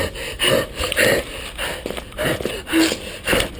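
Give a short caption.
A person breathing hard in quick, gasping breaths, with knocks and rustling from a handheld camera being jostled.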